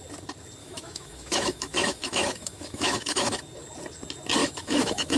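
Hand round file stroking across chainsaw chain cutters: a run of short scraping file strokes, two to three a second in small groups, starting about one and a half seconds in. The file is sharpening the teeth of a dulled chain.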